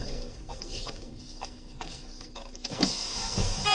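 Car cabin sound picked up by a dashcam while driving slowly: a low steady hum with scattered clicks, a knock about three seconds in, and a short pitched beep near the end.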